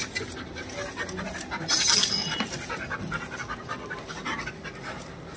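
A dog panting close by, with soft swishes of a grass broom sweeping stone floor tiles; one louder broom swish about one and a half seconds in.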